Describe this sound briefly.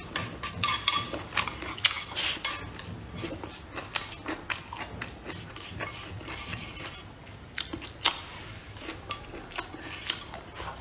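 Chopsticks clicking and scraping against a ceramic bowl, with close-miked chewing and eating sounds.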